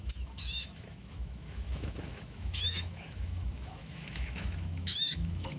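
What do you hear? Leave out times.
Olive-backed sunbirds in an aviary calling.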